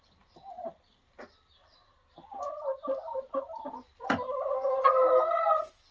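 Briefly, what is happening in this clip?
Domestic chickens in a coop clucking: a quick run of short clucks.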